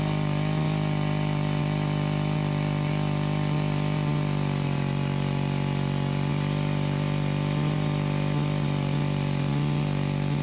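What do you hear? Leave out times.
Holzfforma G660 two-stroke chainsaw engine running steadily under load, driving a Lewis capstan winch that is pulling a stuck snowmobile out by rope and chain.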